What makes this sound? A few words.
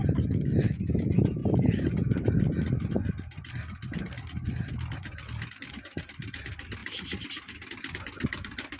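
engine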